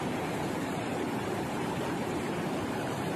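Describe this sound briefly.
Steady loud rush of river rapids: muddy water running high and breaking over boulders, the river swollen by the rainy season.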